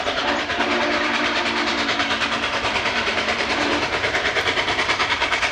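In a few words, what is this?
steam locomotive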